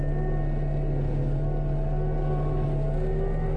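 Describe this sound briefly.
ASV RT-75HD compact track loader's diesel engine and hydraulics running hard, driving a Denis Cimaf 150D forestry mulching head. A steady low drone.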